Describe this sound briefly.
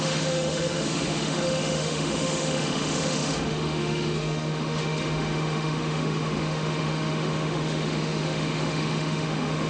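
Circular sawmill running with no log in the cut: a steady, loud machine hum from the head saw and its drive at running speed.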